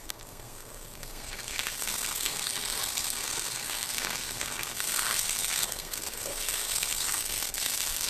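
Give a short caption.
A redwood model house burning as an open fire, with a steady crackling and hissing of the flames and embers.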